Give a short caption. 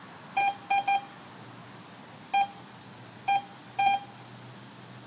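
Automated teller machine beeping by itself: short, identical high beeps in irregular singles, pairs and triples, like Morse code.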